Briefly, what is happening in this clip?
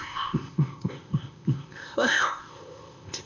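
A person coughing: a run of short coughs.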